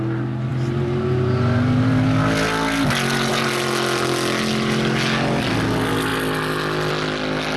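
Chevrolet Camaro GT3 race car's V8 engine accelerating hard, its pitch climbing and dropping sharply at two upshifts, about three seconds in and again near six seconds.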